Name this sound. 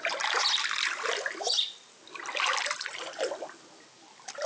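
water splashing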